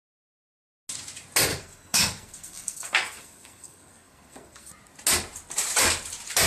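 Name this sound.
knocks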